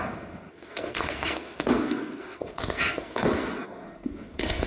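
Sharp slaps and knocks of hands and forearms meeting, with feet shifting on the mat, as a punch is caught and an arm trapped in a Wing Chun drill. There are about eight hits in irregular clusters.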